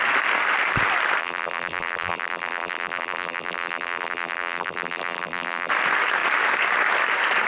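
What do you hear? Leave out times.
Audience applauding steadily, a long unbroken round of clapping.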